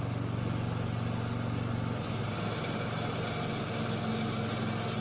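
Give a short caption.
Homemade bandsaw mill driven by an 8 hp single-cylinder gasoline engine, running steadily while its band blade is pushed through a log.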